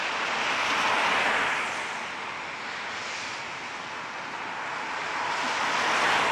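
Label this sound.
wet-road traffic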